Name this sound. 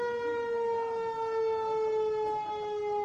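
siren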